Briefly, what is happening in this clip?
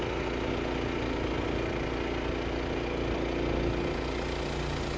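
Woodland Mills HM122 portable bandsaw mill running: its small gas engine drives the band blade through a fir log under load, with wind noise on the microphone.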